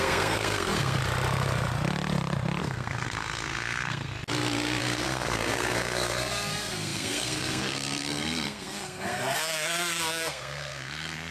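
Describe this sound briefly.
Dirt bike engines revving on a motocross track.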